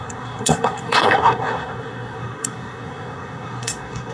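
Allen wrench clicking and clinking against the metal chain tensioner bracket as a small screw is tightened: two sharp clicks, then a rattling cluster about a second in, and a couple of faint clicks later.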